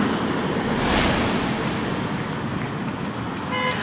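Street traffic noise: a passing vehicle swells about a second in and slowly fades away over a steady urban background hum.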